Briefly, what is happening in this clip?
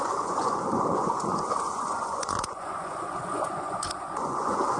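Seawater sloshing and gurgling close to the microphone.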